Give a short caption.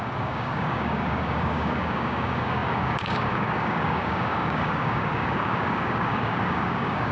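A wooden baseball bat hitting balls in batting practice.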